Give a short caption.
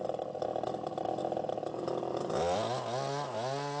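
Two-stroke chainsaw at full throttle, ripping lengthwise through a rambutan log.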